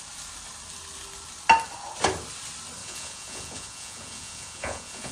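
Food sizzling in a frying pan with a steady hiss, while a metal utensil stirs it, knocking sharply against the pan twice about one and a half seconds in and once more, more softly, near the end.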